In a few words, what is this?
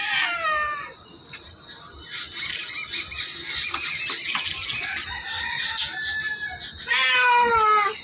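cat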